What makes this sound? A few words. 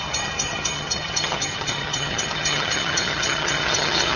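crossing bell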